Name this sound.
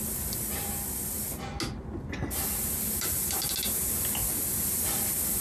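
ratchet wrench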